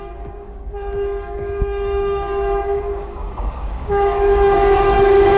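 Horn of an Indian Railways WAP-4 electric locomotive hauling an express at speed. It sounds in repeated blasts: one ends just after the start, a long one runs from about one to three and a half seconds, and a louder one starts about four seconds in. The train's running noise grows as it nears.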